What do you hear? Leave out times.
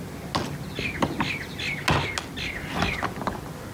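A hatchet chopping a wooden board into kindling on a concrete floor.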